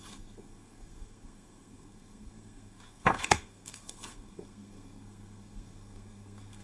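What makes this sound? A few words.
flash cards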